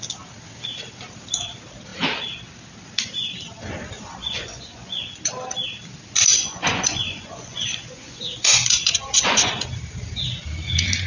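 Small metal parts of an electric fan motor's bearing housing clicking and scraping as it is taken apart by hand to free its retaining washers, with sharper clicks about six and a half and eight and a half seconds in.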